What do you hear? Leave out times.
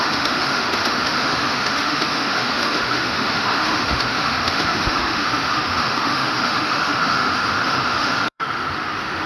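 HO-scale model trains running past on the layout: a steady rolling noise of small wheels on track and electric motors.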